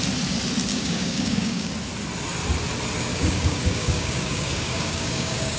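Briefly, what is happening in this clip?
N scale model freight train running on the track.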